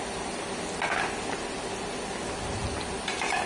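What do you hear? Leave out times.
Thick egg-curry gravy simmering in a pot.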